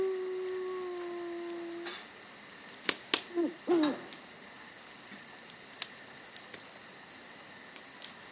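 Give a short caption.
A canine howl.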